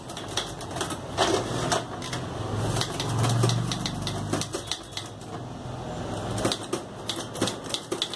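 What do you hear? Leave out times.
Godrej Prima manual typewriter being typed on: a dense, irregular run of key strikes clacking against the platen.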